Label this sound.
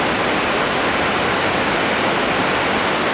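water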